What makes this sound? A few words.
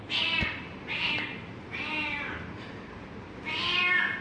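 cat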